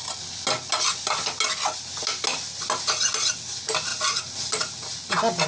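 Metal spatula stirring and scraping an onion-tomato masala frying in a metal pot, over a steady sizzle. The scrapes come irregularly, about two a second.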